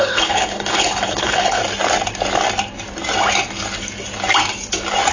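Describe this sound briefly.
Metal spoon stirring sweetened coconut milk in a stainless steel pot.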